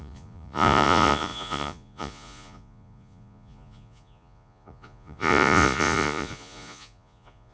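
Cordless drill running in three bursts: a short one at the start, a second-long one about half a second in, and a longer one about five and a half seconds in.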